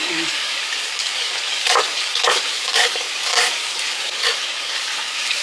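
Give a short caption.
Food sizzling steadily in a hot pan while it is stirred, with a cooking utensil scraping and knocking against the pan.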